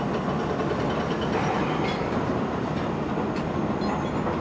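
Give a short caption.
Komatsu PC228LC-8 excavator's diesel engine running steadily under digging load while the bucket works rock and soil in a footing trench.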